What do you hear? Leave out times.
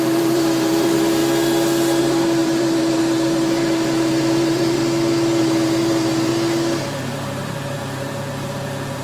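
Tormach PCNC 770 CNC mill's spindle milling a carbon fibre plate, with a shop vacuum running steadily to pull away the carbon dust.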